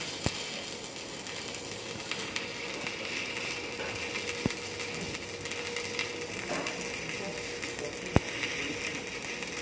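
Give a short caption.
Stick (shielded metal arc) welding arc, sizzling and crackling steadily as a bead is run.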